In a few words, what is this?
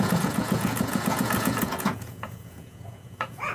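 sewing machine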